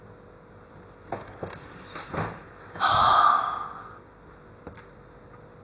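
A person breathing close to the microphone: a few short breaths, then one louder exhale about two and a half seconds in that fades over about a second.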